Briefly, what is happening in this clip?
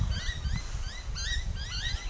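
Many small birds chirping together in a dense, continuous chorus of short repeated calls, over a low, uneven rumble.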